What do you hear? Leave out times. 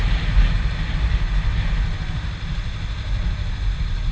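Motorcycle riding on a highway, engine rumble and wind rush on the camera microphone.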